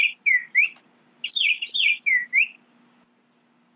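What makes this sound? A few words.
bird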